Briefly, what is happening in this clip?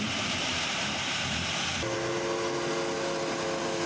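Cars and trucks driving through deep floodwater on a street, engines running over splashing water.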